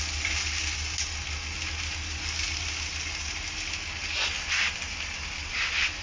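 Pork slices sizzling over glowing charcoal on a small portable grill, a steady hiss and crackle. A single sharp click comes about a second in.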